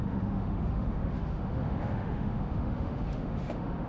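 Steady rushing of stream water, an even wash heavy in the low range, with a few faint small ticks.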